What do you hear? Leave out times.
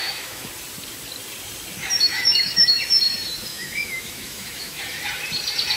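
Wild songbirds singing and calling: several short high chirping and whistled phrases.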